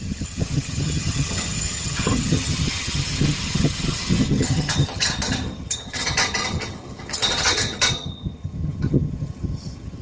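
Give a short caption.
Steel ring spanner clinking and knocking against the nuts and bolts of M24 high-strength friction-grip bolts during snug tightening.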